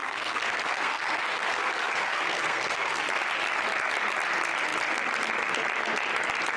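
Audience applause: many people clapping hard and steadily after a drum solo, a dense crackle of claps with a few cheers mixed in.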